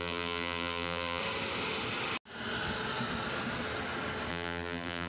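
Steady rushing rumble of a passenger train in motion, heard from inside a coach at an open window: wheel-on-rail and wind noise. It cuts out for an instant about two seconds in, then resumes.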